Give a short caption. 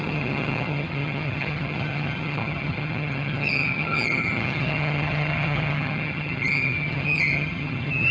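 Street traffic: the low, steady running of vehicle engines.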